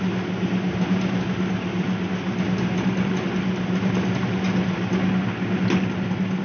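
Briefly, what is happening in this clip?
Steady low mechanical hum, like a motor or fan running.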